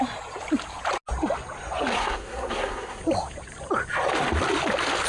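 Water splashing and sloshing, with a string of short, low, falling calls or vocal sounds throughout.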